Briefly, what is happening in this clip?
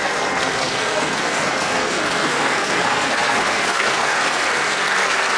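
Crowd applauding steadily, an even continuous wash of clapping.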